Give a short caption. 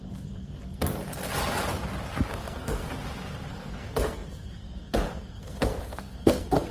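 Palm leaves being chopped with a blade: sharp strikes at irregular intervals, some in quick runs, with bursts of leaf rustling in between.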